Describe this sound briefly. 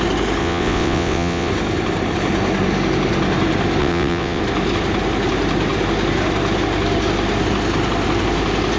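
Soybean thresher running steadily under load as armfuls of soybean plants are fed into its drum: a constant mechanical drone that keeps the same level throughout.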